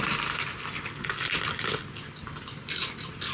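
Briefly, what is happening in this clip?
Two Welsh corgis chewing raw cabbage leaves: irregular crisp crunches and bites, with short pauses between.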